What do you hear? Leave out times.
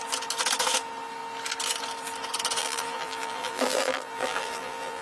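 Metal clicking and rattling as step pulleys are slid onto a large threaded bolt serving as a lathe spindle and a nut is spun onto it by hand, over a faint steady hum.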